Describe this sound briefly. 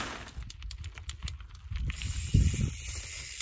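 Mountain bike tyres on a dirt and rock trail.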